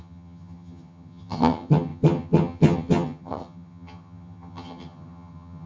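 A quick run of about eight knocks on the wooden panels of a bed being assembled, about three a second, the last ones weaker, followed by a few faint clicks.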